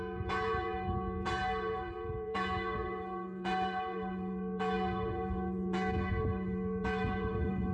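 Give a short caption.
Swinging church bells of a Slovenian parish church, three bells cast in 1929 in Ljubljana and tuned C♯, E and F♯, ringing.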